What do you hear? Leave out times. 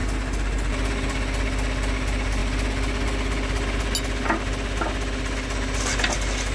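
Old mobile yard crane's engine idling steadily.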